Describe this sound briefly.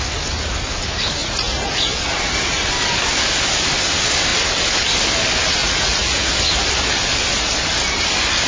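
Outdoor nature ambience: a steady hiss like wind or running water.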